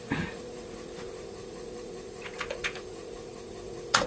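Keys being pressed on a Commodore 128 keyboard: a few separate clicks, with the loudest keystroke near the end. A steady low hum runs underneath.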